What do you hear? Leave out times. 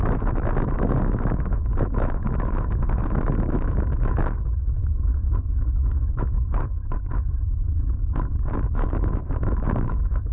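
Full-suspension mountain bike (2011 Giant Trance X0) riding fast down a rocky trail: tyres crunching over loose rock and gravel, with many sharp rattles and knocks from the bike over the terrain, over a heavy low rumble of wind and vibration on the bike-mounted camera.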